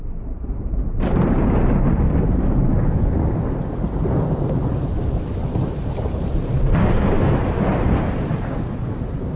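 Thunderstorm: rain with rolling thunder, a sharp clap about a second in and a second, louder clap past the middle, the rumble then fading away toward the end.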